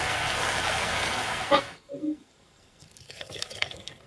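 Shallow creek water running and splashing over stones around spawning pink salmon, which cuts off abruptly about two seconds in with a sharp click. It is followed by a brief low tone, then faint scattered clicks in near quiet.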